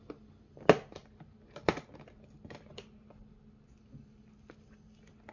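A perforated cardboard door on an advent calendar being pressed and popped open by fingers: two sharp clicks about a half and one and a half seconds in, then lighter taps and rustles of card.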